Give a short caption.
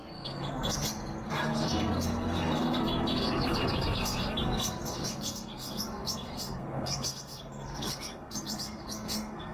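Many cage birds, canaries among them, chirping and calling together in a steady mixed chatter of short high notes.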